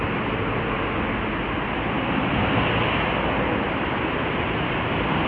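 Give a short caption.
Steady rushing noise of road traffic and wind on the microphone on a road bridge, with a faint low hum that comes and goes.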